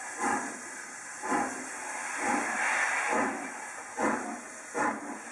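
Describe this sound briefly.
Southern Railway S15 class 4-6-0 steam locomotive No. 825 pulling away with a train.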